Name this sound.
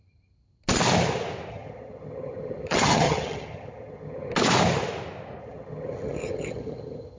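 rifle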